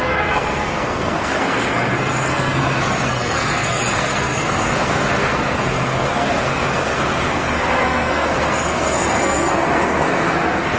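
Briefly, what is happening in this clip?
Fire engine responding through city traffic.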